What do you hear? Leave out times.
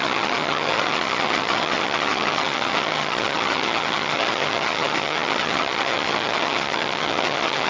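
Iguazu Falls at the Devil's Throat: a massive volume of water plunging over the brink, heard as a loud, steady, unbroken rush.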